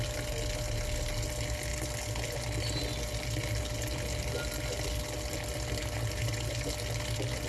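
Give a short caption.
Top-loading washing machine filling.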